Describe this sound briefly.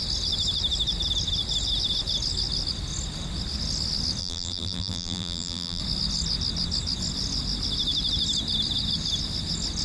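A chorus of many insects calling together in a field.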